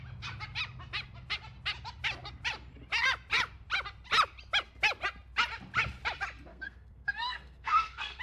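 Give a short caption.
Dhole (Asiatic wild dog) calling.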